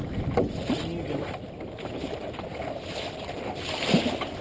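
Water rushing and slapping along a small sailboat's hull as it sails, with wind buffeting the microphone. A louder splash comes about four seconds in.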